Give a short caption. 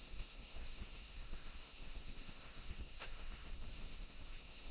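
Summer cicada chorus, a steady high-pitched drone that never lets up. Faint short bird calls come through now and then.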